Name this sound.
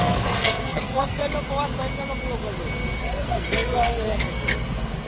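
dump truck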